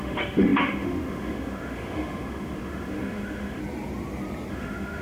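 Emergency vehicle siren wailing in slow rising sweeps, one every second and a half or so, over a steady low rumble. Two short sharp bangs just under a second in are the loudest sound.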